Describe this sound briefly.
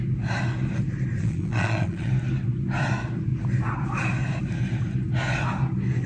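A woman breathing hard through a set of sit-ups.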